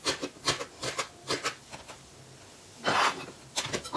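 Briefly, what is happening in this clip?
Kitchen knife chopping drained fermented romaine lettuce on a plastic cutting board.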